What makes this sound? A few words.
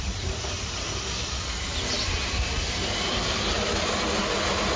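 garden hose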